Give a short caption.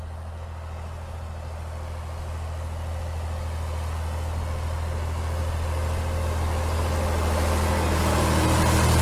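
HTZ T-150K tractor's diesel engine running steadily under load as it pulls a tillage implement across the field.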